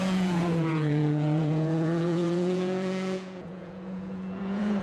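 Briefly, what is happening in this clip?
Rally cars driven hard on a tarmac stage, their turbocharged four-cylinder engines revving up and falling back again and again through gear changes and corners. The note breaks off and jumps a few times, as one pass gives way to the next.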